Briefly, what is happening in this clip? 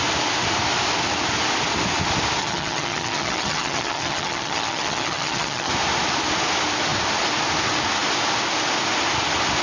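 Very heavy rain pouring down steadily in a storm: a dense, even rushing noise.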